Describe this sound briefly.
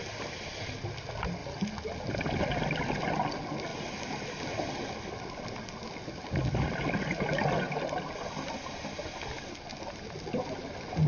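Scuba regulator breathing heard underwater.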